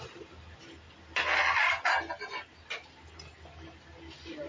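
Metal cookware clattering: a short burst of a few knocks and scrapes about one and a half seconds in, then a couple of light ticks.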